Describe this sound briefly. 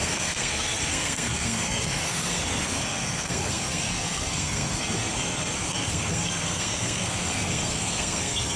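Outdoor ambience with a few birds giving short falling chirps over a steady background hiss.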